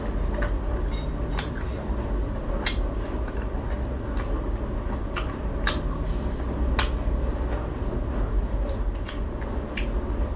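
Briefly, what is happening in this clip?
A person chewing fried Khmer crispy cakes close to the microphone: irregular sharp crunchy clicks over a steady low hum.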